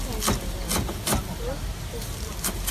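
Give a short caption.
Kitchen knife chopping shallots and garlic on a wooden cutting board.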